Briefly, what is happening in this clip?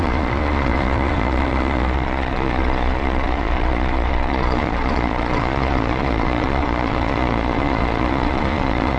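Yanmar 6CZ six-cylinder turbocharged marine diesel running steadily on its test run after servicing of the head and fuel valves, with a thin steady turbocharger whine over the engine note.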